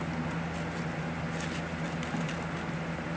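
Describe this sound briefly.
Laminated cards being handled and leafed through, a few faint clicks and rustles, over a steady low background hum.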